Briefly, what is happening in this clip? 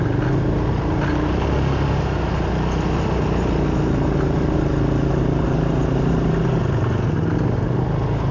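ATV engine running steadily under way.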